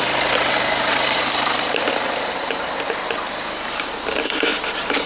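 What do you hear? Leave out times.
Steady outdoor background hiss.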